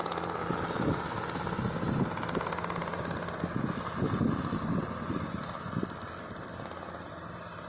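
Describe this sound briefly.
A light two-bladed helicopter flying low overhead.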